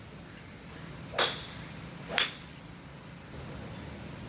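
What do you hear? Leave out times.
Golf balls struck off a driving-range turf mat.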